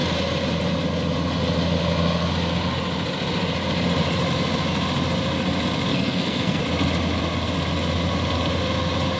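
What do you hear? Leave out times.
Kubota DC-105X combine harvester's diesel engine running steadily under load while the machine cuts and threshes rice.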